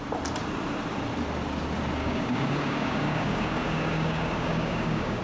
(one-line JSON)
{"title": "Fullmoon Nachtspaziergang Part VIII", "date": "2010-10-23 22:36:00", "description": "Fullmoon on Istanbul, meeting the garbagemen on their duty.", "latitude": "41.06", "longitude": "28.99", "altitude": "126", "timezone": "Europe/Istanbul"}